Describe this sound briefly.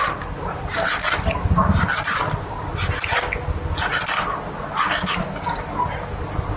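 Kitchen knife scoring a whole fish on a wooden chopping board.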